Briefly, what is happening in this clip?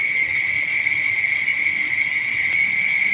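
Steady, continuous high trill of insects chirping.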